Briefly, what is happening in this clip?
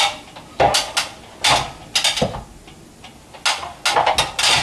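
A drywall taping knife scraping joint compound, on the drywall and against the edge of a mud pan. It goes in short, irregular strokes.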